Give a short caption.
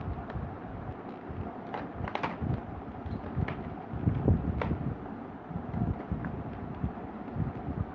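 Kitchen knife cutting and prying open a stiff clear plastic blister pack: irregular crackling, scraping and snapping of the plastic, with handling knocks throughout.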